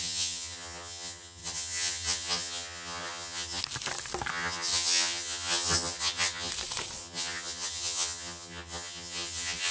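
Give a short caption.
Paste-coated dry floral foam being crushed and crumbled in the hands: dense, irregular crunching and crackling with many sharp snaps.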